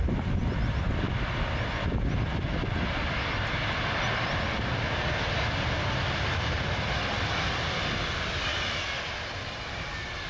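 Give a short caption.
Boeing 777-200ER airliner's jet engines during its landing rollout: a loud rumbling roar that gradually fades.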